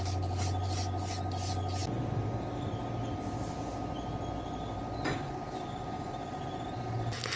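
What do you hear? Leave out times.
Metal scraping and brushing at weld spots in a truck rear-wheel hub's bearing seat, in several spells of rapid rasping strokes, alternating with the crackling hiss of arc welding as the worn seat is built up with weld beads. A steady electric hum runs underneath.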